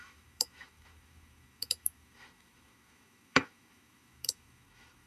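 Computer mouse clicking, about seven sharp single and double clicks at irregular intervals with the loudest about two-thirds of the way in, against near silence.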